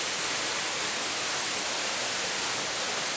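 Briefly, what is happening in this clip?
Water spilling over the weir gates of a fish passage and pouring into a churning pool below, making a steady rushing.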